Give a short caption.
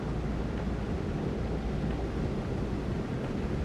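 Small river waterfall rushing close by: a loud, steady, unbroken rush of falling water.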